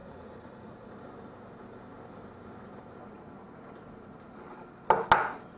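Benchtop drill press running steadily while a 3/8-inch Forstner bit deepens a counterbore in a hardwood block. About five seconds in, two sharp knocks and a smaller third one as the wood block is handled on the table.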